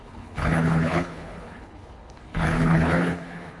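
Two loud bursts of a steady, low-pitched motor drone, the first about half a second long and the second over a second, each starting and stopping abruptly.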